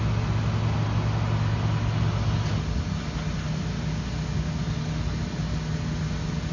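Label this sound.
laser cutter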